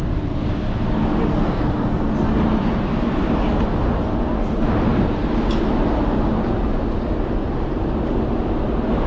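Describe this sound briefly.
Wind blowing over the microphone on a cruise ship's open deck at sea, over a steady low rumble from the ship.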